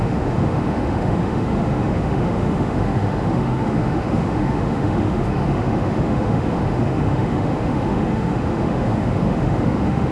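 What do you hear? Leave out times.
Steady, even drone of an airliner in flight heard from inside the cabin: a low rush of engine and air noise with a faint steady hum and no changes.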